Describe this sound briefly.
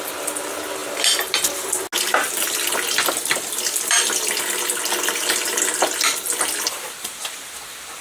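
Irregular light metal taps and clinks as the housing of a scrapped water pump, clamped in a bench vise, is struck and worked apart.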